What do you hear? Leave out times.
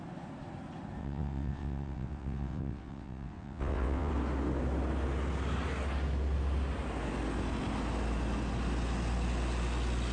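Heavy diesel tractor-trailers passing close by, a steady engine drone with tyre and road noise.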